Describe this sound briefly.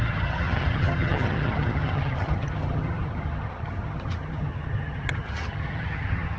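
Low rumble of road and wind noise inside a moving car.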